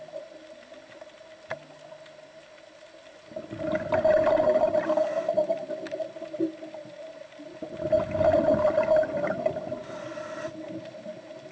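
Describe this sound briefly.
Underwater sound: a scuba diver exhaling.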